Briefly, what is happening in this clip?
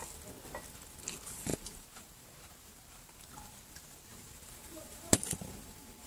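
A kitten eating close to the microphone.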